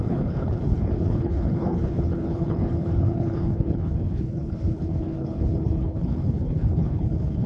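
BMW S1000RR inline-four engine running through an M4 aftermarket exhaust at a fairly steady engine speed, under a low rumble.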